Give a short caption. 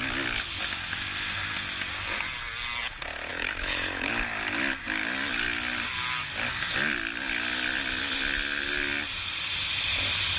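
Kawasaki KX450F four-stroke single-cylinder dirt bike engine under hard riding, its revs rising and falling several times over a steady rush of wind on the microphone.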